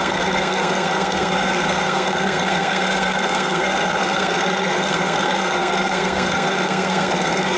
Super 8 camera LONG filming
This is a Bell & Howell super 8 camera firing with the camera open so the motor is exposed.
film, film-camera, cinema